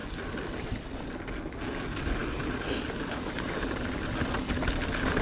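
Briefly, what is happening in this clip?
Hardtail mountain bike riding a dirt singletrack: steady wind rush on the microphone and tyre roll on dirt, with frequent rattles and knocks from the bike over rollers and bumps.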